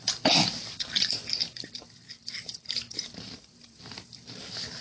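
Someone chewing cheese curds close to the microphone: a cluster of short bites and chews in the first two seconds, then quieter intermittent chewing.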